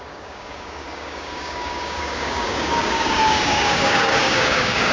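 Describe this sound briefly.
Electric multiple-unit passenger train passing.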